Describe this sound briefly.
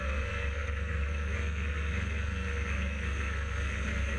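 Yak-52's nine-cylinder M-14P radial engine and propeller running through the takeoff run and climb, with air rushing over a wing-mounted microphone.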